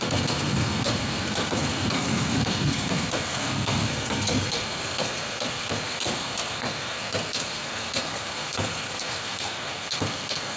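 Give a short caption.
Heavy rain, hissing steadily.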